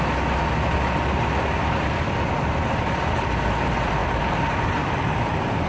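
Steady city traffic noise, a low rumble of passing vehicles, with a faint steady tone above it.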